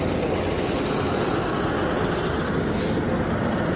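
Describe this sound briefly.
Roadside traffic noise: vehicles passing and engines running, with voices of bystanders in the background and a short horn toot.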